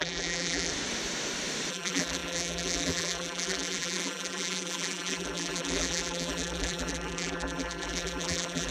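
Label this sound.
waterfall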